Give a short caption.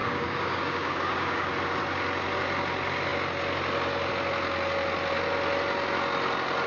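Farm tractor engine running while it tows a loaded flatbed trailer.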